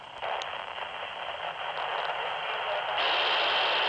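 Handheld FM transceiver's speaker playing hiss from the IO-86 satellite's FM downlink between contacts, with no voice on it. The hiss gets louder a little after three seconds in.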